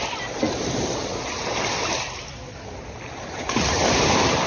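Small shore waves washing up over wet sand and around bare feet in two surges, the second and louder one near the end. There is a brief thump about half a second in.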